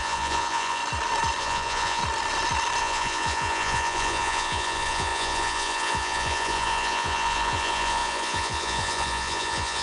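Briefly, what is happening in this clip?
Small battery-powered DC motor of a cardboard toy road roller running with a steady high whine, with irregular low clattering from its gears and cardboard body as it drives along on its tin-can roller.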